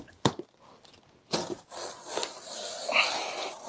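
A large cardboard shipping box being handled and pulled open, with two sharp knocks just after the start, then rustling, scraping cardboard.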